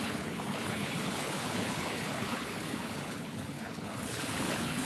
Ashbridges Bay Park, Toronto, ON, Canada - WLD 2018: Ashbridges Bay Park 1
Small beach with waves.